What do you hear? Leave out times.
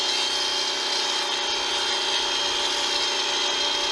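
Portland 1750 electric pressure washer running steadily with a high whine, its stock foam gun spraying soap foam with a hiss.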